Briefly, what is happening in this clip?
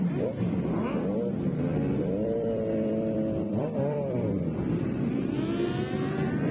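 A group of Kawasaki Ninja sport motorcycles running close together, several engines revving at once so that the pitch keeps rising and falling in overlapping sweeps.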